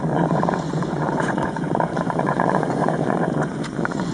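Curling stone sliding over lake ice, a steady grinding rumble.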